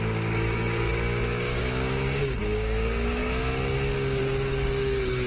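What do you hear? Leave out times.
KTM 690 Duke's single-cylinder engine under hard riding, its revs rising and falling several times as it is worked through the gears, over a steady rush of wind.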